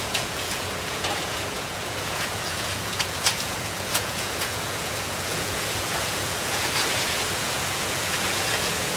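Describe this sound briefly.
Wet concrete pouring down a ready-mix truck's chute and spilling into the form, a steady gritty hiss like rain, with scattered sharp clicks and scrapes from a rake working the concrete. A low engine hum runs underneath.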